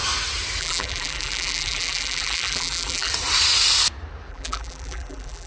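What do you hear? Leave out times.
Compressed air hissing through an inflator chuck into the inner tube of a small Jansen MB 300 wheel, growing louder with a few sharp clicks.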